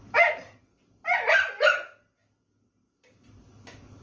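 A caged bulldog barking: one short bark, then a quick run of louder barks about a second in.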